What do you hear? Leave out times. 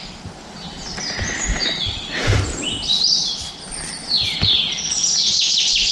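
Woodland songbirds singing.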